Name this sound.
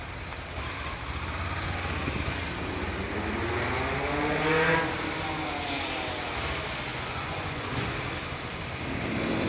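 motorcycle engine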